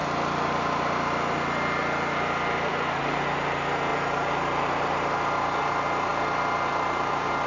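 Small portable generator engine running steadily under the load of a submersible well pump; its low note shifts slightly about two and a half seconds in. Water splashes from the pump's discharge pipe into the tank.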